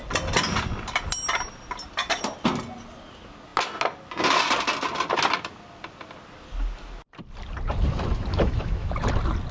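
Sharp clicks and knocks from handling the steel canoe loader post in the truck's hitch receiver. After a sudden cut, wind buffets the microphone in a steady low rumble while the canoe is out on open water.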